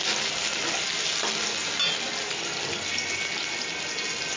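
Soya chunks sizzling in hot oil in a kadai as they are stirred with a spatula, nearly done frying. A sharp knock of the spatula against the pan about two seconds in, with a few lighter clicks.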